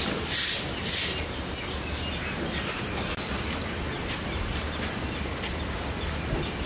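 Three hissing squirts about half a second apart as a cow is milked by hand, then a faint outdoor background with a few short, high bird chirps.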